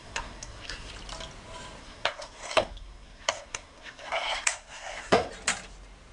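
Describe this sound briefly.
A plastic ladle knocking and scraping against a bowl and plastic soup mugs as cold soup is ladled in, with scattered clinks and clicks and a little pouring.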